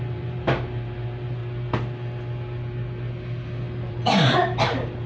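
A person coughs about four seconds in, a loud cough followed by a shorter one, over a steady low hum. A few light clicks come earlier.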